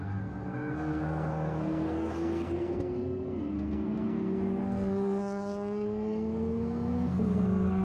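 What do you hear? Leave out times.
Several high-performance sports cars accelerating hard on a race circuit, their engine notes climbing through the revs and dropping back at each upshift, one car overlapping the next as they pass.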